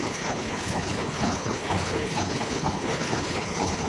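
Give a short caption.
A 12-roll wet wipes machine running, with a steady, fast mechanical clatter over a low hum.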